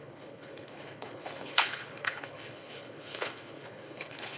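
Card-stock cash envelopes and paper dollar bills being handled: a few short rustles, the loudest about two seconds in.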